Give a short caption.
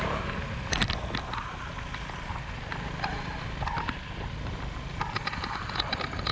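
Wind buffeting the microphone over a steady low rumble, with scattered rattling and crunching from riding along a gravel dirt road.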